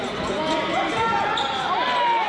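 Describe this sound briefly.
Live basketball play on an indoor court: a ball bouncing and many short sneaker squeaks on the floor, with players' voices in the gym.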